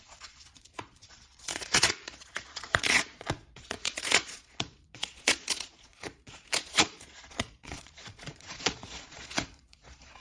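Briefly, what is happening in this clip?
Packaging being opened by hand.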